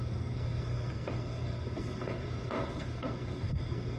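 Scattered light clicks and knocks from the hinged rear entry hatch of an Orlan spacesuit as it is swung open by hand, the loudest a little under three seconds in, over a steady low hum.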